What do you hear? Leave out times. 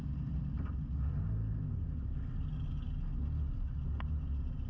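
Junk race car's engine running at low speed as the car creeps along, a steady heavy rumble heard from inside the gutted cabin.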